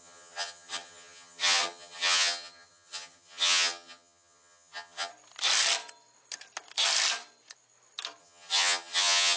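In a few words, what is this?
ratchet wrench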